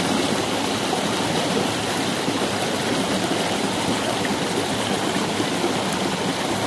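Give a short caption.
Small rocky stream rushing and splashing over stones, with water pouring down a little cascade into a pool. The rush is steady and slowly grows quieter.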